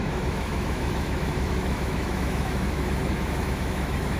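Fire engine's diesel engine running steadily nearby, a low, even rumble with no change.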